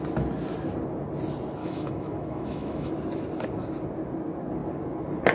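Hands turning over and handling a small cardboard box: faint rubbing and scraping of fingers on cardboard, with a single sharp tap near the end.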